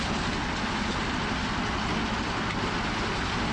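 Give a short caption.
Engine-driven drum concrete mixer running steadily at a pour, with a few faint scrapes and knocks of shovels and gravel.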